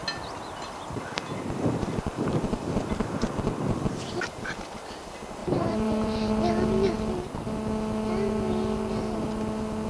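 Outdoor rustling and wind noise on the microphone, then from about halfway a steady, pitched motor hum with a few wavering tones over it, which carries on.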